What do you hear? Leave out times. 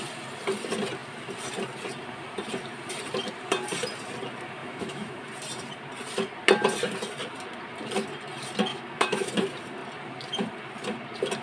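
Wooden spatula stirring and scraping sliced okra, onions and spices around a metal cooker pot.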